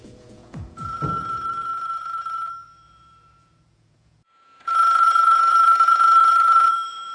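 Telephone ringing twice, each ring about two seconds long with a fast trill, and a pause of about two seconds between them.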